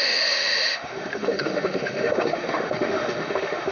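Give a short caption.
Scuba diver breathing through a regulator underwater.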